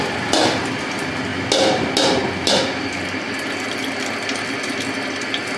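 A perforated steel strainer clanking against the rim of a large aluminium pot as partly cooked rice is scooped out of the boiling water, about five sharp metallic knocks in the first three seconds. A steady hiss runs underneath throughout.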